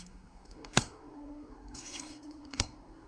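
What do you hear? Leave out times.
1991 Pacific football trading cards being flipped one by one from the front of a hand-held stack to the back: soft swishes of card stock sliding.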